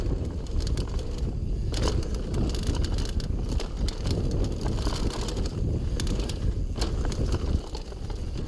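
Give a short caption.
GT Sanction mountain bike descending a loose gravel trail, heard from a chest-mounted camera: a constant rumble of tyres over stones and wind on the microphone, with rattling from the bike and a few sharp knocks as the wheels strike rocks.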